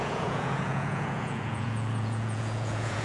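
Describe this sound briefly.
Airbus A320 jet airliner landing, heard from a distance: a steady rush of its IAE V2500 turbofan engines as it comes in, touches down and rolls out along the runway.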